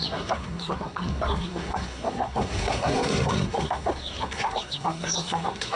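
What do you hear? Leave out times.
Newly hatched bantam chicks peeping in fast runs of high, falling chirps, over the steady low clucking of bantam hens.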